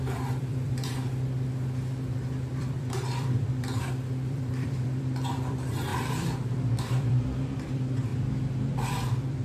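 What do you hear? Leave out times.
Metal spoon stirring and scraping a thick tomato sauce around a frying pan in irregular strokes, over a steady low hum.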